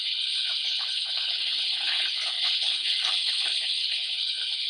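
Breaded crappie deep-frying in hot oil in a wire fry basket: a steady, loud sizzle with a dense crackle of small pops.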